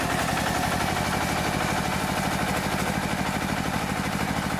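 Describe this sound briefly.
Kubota KRT 140 small tractor's single-cylinder diesel engine running steadily with a rapid chugging beat.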